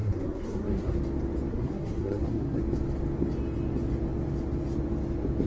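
Marker pen writing on a whiteboard: faint, irregular scratching and squeaking strokes as words are written, over a steady low hum.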